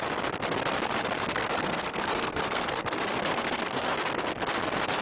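Steady rush of wind on the microphone while travelling along in a moving vehicle, with the vehicle's running noise mixed in.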